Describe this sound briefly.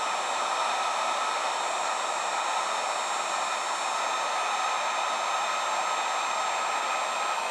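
Electric heat gun running in spells.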